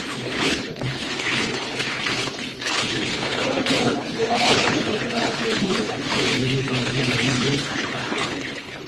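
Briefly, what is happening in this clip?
Mahjong tiles being shuffled by hand on a mat-covered table: a continuous dense clatter of tiles knocking and sliding against one another.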